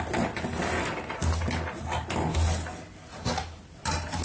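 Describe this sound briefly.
A pencil compass and a plastic ruler being picked up and handled on a notebook page: a string of light clicks, knocks and rustles.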